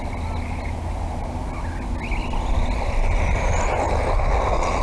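Wind rumbling and buffeting on the microphone, gustier in the second half, with the faint high whine of a 1/18-scale electric RC car's motor rising and falling.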